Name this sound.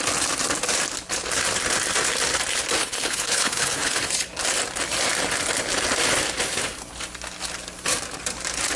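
plastic bag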